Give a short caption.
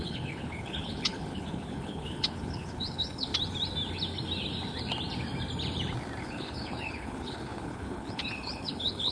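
Several small songbirds chirping and twittering.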